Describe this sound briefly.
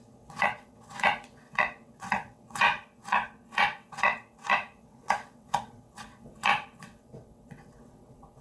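Kitchen knife mincing garlic cloves on a bamboo cutting board.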